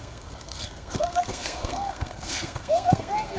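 Footfalls of a group of football players and their coach sprinting across a grass field, an irregular run of thuds building from about a second in. Short shouts from the runners come over the footsteps in the second half.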